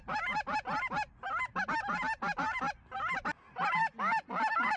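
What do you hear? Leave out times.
Snow geese calling.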